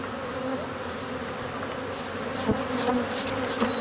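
A dense crowd of honeybees buzzing steadily, a continuous hum. A few light knocks sound in the second half.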